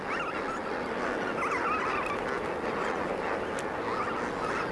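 A large flamingo colony calling: many short calls overlapping into a steady din.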